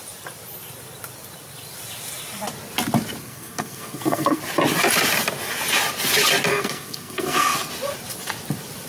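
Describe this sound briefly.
A whole raw chicken being handled on a wooden board.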